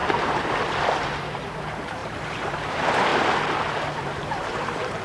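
Sea water washing in swells that rise and fade, with wind noise on the camcorder microphone and a faint steady hum underneath.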